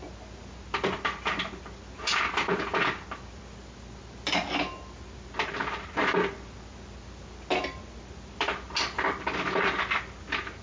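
Ice cubes being dropped into a stemmed drinking glass, clinking against the glass and each other in short, irregular clatters every second or two.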